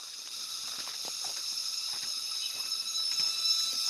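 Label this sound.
insects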